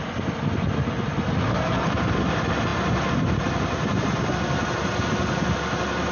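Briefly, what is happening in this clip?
Kubota DC-105X rice combine harvester running steadily while unloading: its diesel engine and unloading auger driving threshed rice grain out of the spout into a truck bed.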